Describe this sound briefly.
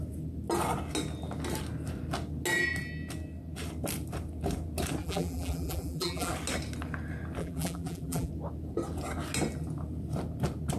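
Metal spoon stirring toffee-coated popcorn in a metal mixing bowl: irregular scrapes and clinks of spoon against bowl.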